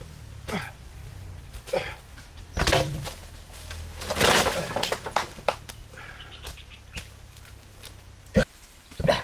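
A bundle of dry branches dropped onto the forest floor with a loud crash about four seconds in, among scattered knocks and rustles of wood and footsteps.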